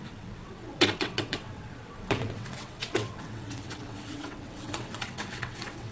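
Sparse kitchen handling clicks: a plate knocking against the rim of an aluminium cooking pot about a second in, a couple more single taps, then faint crinkling ticks as a small packet is unwrapped.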